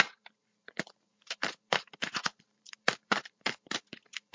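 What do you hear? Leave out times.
A deck of tarot cards being shuffled by hand.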